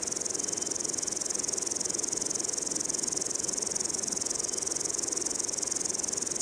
Hinterthal, Austria - Dusk insects, cows and cars
In a meadow above the town of Hinterthal. Nice insects, cowbells, and at the end some passing cars on the road below. Telinga stereo parabolic mic with Tascam DR-680mkII recorder.